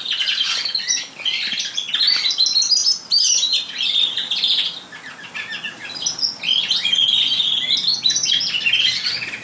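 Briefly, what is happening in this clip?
Caged canary singing a long, rapid run of trills and chirps, with only brief pauses.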